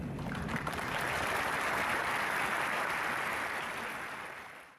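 Audience applauding, swelling about a second in and then fading out to silence near the end.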